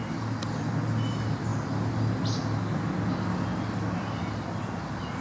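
Steady outdoor ambience: a constant low hum under an even hiss, with a few faint, short bird chirps, one about two seconds in.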